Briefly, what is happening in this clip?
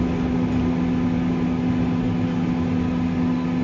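T8K-503 tram running on its rails.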